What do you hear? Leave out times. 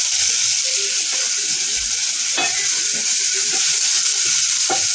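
Chopped red onions sizzling in oil in a metal pot, with a steady hiss.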